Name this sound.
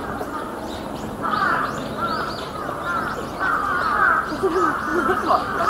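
crow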